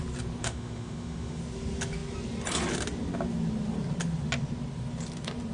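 Scattered faint clicks and light taps of soldering tools working the solder pads on a circuit board, over a steady low hum.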